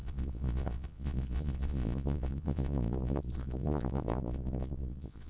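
Wind buffeting the camera microphone: a loud, rough, gusting rumble with crackling.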